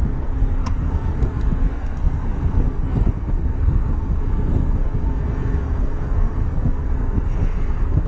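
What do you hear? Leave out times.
Wind buffeting an exposed camera microphone, a loud steady rumble with a faint steady hum underneath.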